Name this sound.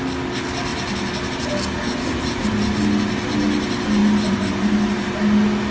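pencil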